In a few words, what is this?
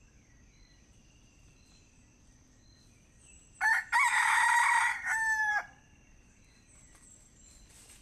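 rooster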